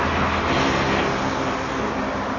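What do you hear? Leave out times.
Steady vehicle rumble with a low engine hum.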